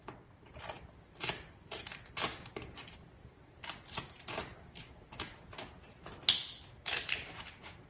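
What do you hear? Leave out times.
Scissors snipping through a paper envelope.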